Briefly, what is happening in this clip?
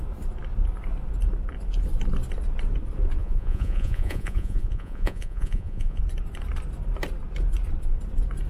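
Jeep Wrangler driving over a rough snowy off-road track: a steady low rumble of engine and tyres, with constant loose rattling and clicking over it.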